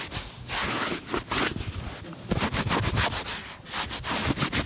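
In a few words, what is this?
shoe wiping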